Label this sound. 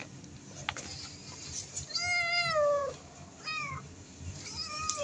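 cat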